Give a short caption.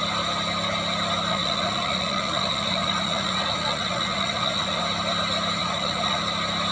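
Small electric fan running steadily: an unchanging whir with a low hum.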